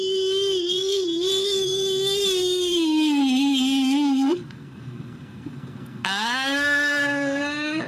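A man singing loud, long held notes. The first note lasts about four and a half seconds, dips lower near its end and breaks off. After a short gap a second note slides up and is held.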